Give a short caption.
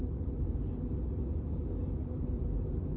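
Steady, low cabin roar inside an Airbus A320-214 in descent: the sound of its CFM56 engines and the air rushing past the fuselage, with a faint steady high whine above it.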